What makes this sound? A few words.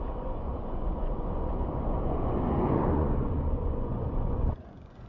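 wind noise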